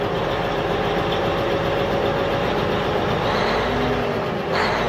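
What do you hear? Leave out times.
Truck engine running and revving.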